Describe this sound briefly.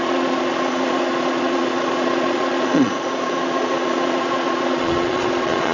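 CNC vertical mill running a dry-run rigid tapping cycle: a steady machine hum.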